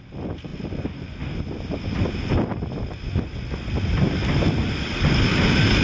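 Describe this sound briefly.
Electric tram on an elevated steel track rolling in and passing close by.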